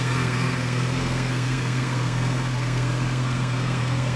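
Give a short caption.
2009 Yamaha FZ1's inline-four engine idling steadily through a full Micron exhaust with Micron headers.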